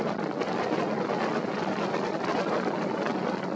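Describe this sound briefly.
Wind blowing over the microphone and choppy sea, a steady rush crackling with short gusts.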